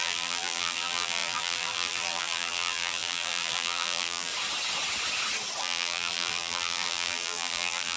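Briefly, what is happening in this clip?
A 60,000 psi waterjet cutting through a plate: the high-pressure stream gives a loud, steady hiss.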